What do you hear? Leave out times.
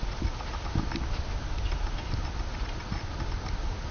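Outdoor ambience: a steady low rumble with scattered light clicks and taps, and a faint thin high whine throughout.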